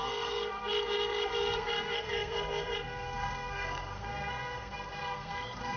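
Car horns sounding together in a steady, held chord that pulses rapidly for about two seconds starting half a second in, over the low running of small cars' engines passing slowly by.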